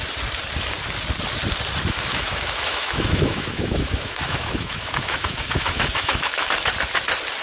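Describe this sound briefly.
Steady sizzling of chicken frying in a steel pan over a high-pressure propane burner, with clusters of clatter and crackle a few times as frozen stir-fry mix and peas are tipped in and stirred. Wind rumbles on the microphone.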